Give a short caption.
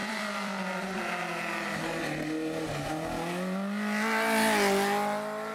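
Hill-climb race car engines under hard acceleration, the engine note rising and falling repeatedly as the cars climb the course.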